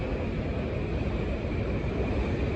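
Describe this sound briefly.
Moscow Metro train running through the station.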